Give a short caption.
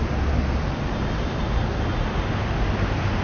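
Busy city road traffic: a steady low rumble of bus and car engines passing.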